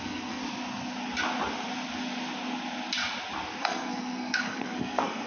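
Long metal ladle knocking and scraping against a kadai about half a dozen times as spinach is stirred, over a steady hiss and a low hum.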